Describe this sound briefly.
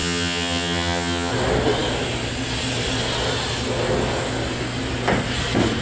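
Oreck steam mop running: a steady hum with a hiss of steam as the padded head is pushed across tile.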